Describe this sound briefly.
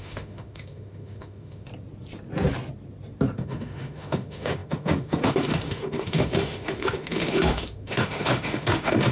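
Cardboard shipping box being opened and plastic-wrapped packages handled: irregular crinkling and rustling of plastic.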